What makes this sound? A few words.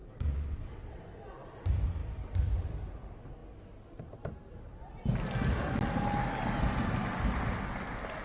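basketball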